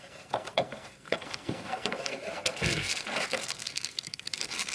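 Clear plastic packaging bag crinkling and rustling as hands handle it. Scattered light taps and clicks come first, and the crinkling grows denser about two seconds in.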